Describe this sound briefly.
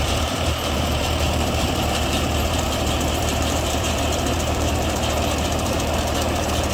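Tractor engine running steadily, driving a Shaktiman Grimme potato harvester, with the harvester's mechanical clatter over the engine drone.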